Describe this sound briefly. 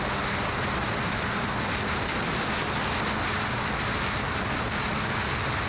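Motorcycle riding at road speed: a steady rush of wind over the microphone, with the BMW K1300S's inline-four engine humming underneath.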